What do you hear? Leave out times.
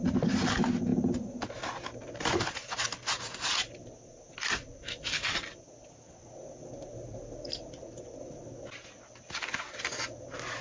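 Glossy slime worked by hand, crackling and popping in clustered bursts as it is pressed and stretched.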